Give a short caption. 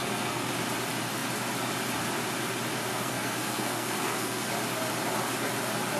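Steady drone of kitchen ventilation, with a couple of sharp clicks as a knife works the slipper lobster tail against a plastic cutting board.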